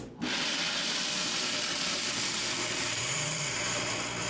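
Vitamix blender grinding raw cashews into a meal: a click, then the motor starts about half a second in and runs steadily, the nuts whirling in the jar.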